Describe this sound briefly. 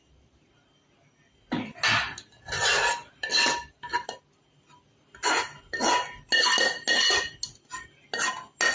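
A steel spoon scraping and clinking against a nonstick pan as thick milk custard is scooped out, in several short runs of strokes with pauses between.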